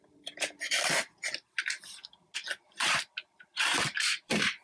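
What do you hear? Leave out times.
A taped cardboard shipping box being opened with a box cutter.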